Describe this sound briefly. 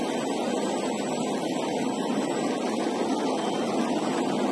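Potato chip production line machinery running, a loud, steady, unbroken noise with no strokes or rhythm.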